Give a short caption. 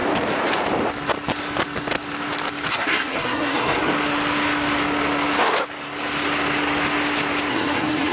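Motorboat under way: the engine runs steadily under a steady hum, mixed with wind rushing over the microphone and water rushing past the hull.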